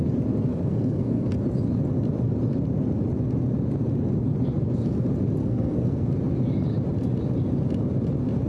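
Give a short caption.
Steady low rumble of an Embraer 195's twin General Electric CF34-10E turbofans and airframe noise, heard inside the cabin as the airliner rolls along the runway.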